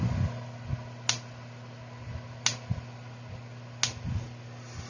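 Gallagher S17 electric fence energizer circuit board pulsing: a sharp tick with each discharge, four times at an even beat of about one every 1.4 seconds, over a faint low hum. The steady pulsing is the board working as it should.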